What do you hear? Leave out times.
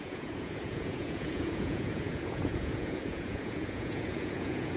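Rough sea surf washing and breaking against a stone seawall, a steady rushing noise, with wind buffeting the microphone.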